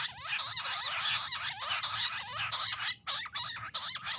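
Bush quail calling in a fast, continuous chorus of short sweeping notes, several a second, with a brief break about three seconds in.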